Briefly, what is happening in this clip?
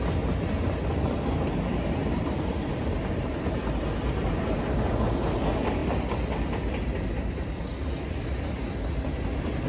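Empty open-top coal gondolas of a freight train rolling past, their steel wheels rumbling and clattering on the rails in a steady, continuous sound.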